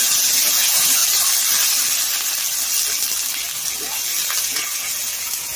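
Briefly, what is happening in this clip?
Water poured into a hot pan of sautéed rice and vegetables, setting off a sudden loud sizzling hiss that gradually dies down as the rice is stirred.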